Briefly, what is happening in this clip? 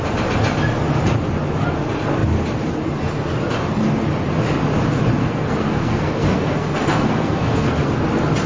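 Babbacombe Cliff Railway funicular car running along its track, heard from inside the car: a steady low rumble of wheels on rails with scattered clicks and knocks.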